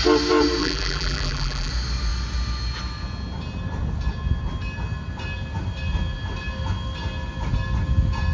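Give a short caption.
Durango & Silverton narrow-gauge steam train in the yard.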